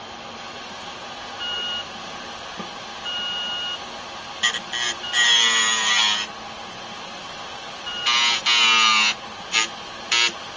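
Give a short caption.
Steel being ground on the spinning platter of an opened computer hard drive used as a bench grinder.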